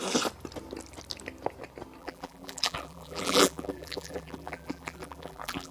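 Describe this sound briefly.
Close-miked eating of spicy instant noodles with a fried egg: wet chewing and smacking, with several noisy slurps.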